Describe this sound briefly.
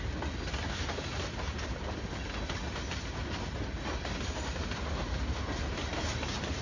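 Freight cars of a passing train rolling by: the steel wheels make a steady rumble on the rails, with clicking as they cross rail joints.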